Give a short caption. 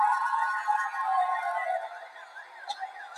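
Siren.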